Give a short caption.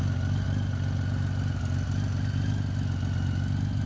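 1998 Honda Valkyrie's flat-six engine idling steadily while warming up, heard through Mach-T exhaust pipes with the baffles fitted.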